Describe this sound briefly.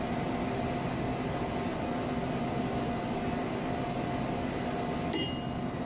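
Steady hum of shop appliances around a coffee-dispenser counter.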